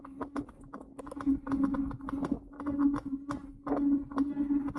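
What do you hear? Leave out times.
Engwe Engine Pro e-bike on the move.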